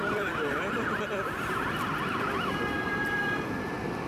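Emergency-vehicle siren on an airport rescue vehicle, sounding a fast yelp that about two-thirds of the way through changes to a steady, even tone.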